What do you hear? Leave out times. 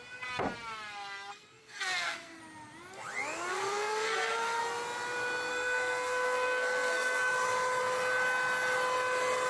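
High-speed power tool working wood.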